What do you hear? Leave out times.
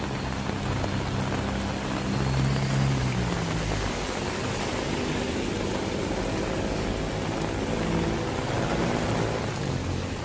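Heavy rain falling steadily, with traffic passing.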